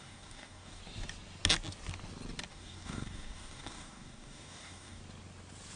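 Domestic cat purring steadily while being stroked on a lap, with one sharp click about one and a half seconds in.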